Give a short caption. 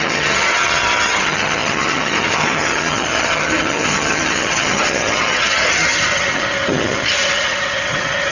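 Table-mounted circular saw running and cutting through large sheet panels fed by hand, a loud steady whine with a hiss.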